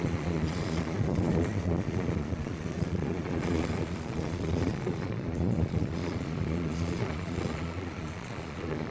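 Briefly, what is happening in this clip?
A road vehicle driving along, heard from inside its cabin: a steady low rumble of engine and tyres on the road, with irregular rattling and clatter from the body.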